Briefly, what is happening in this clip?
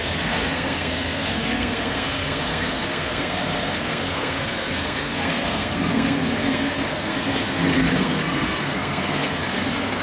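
Swiss-type CNC lathe running under flood coolant: a steady rush of coolant spraying onto the tooling and workpiece over the machine's running hum.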